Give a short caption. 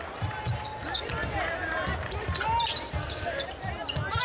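Basketball dribbled on a hardwood arena court amid on-court game sounds.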